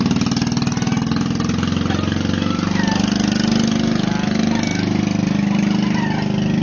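An engine running steadily at an even, idle-like speed.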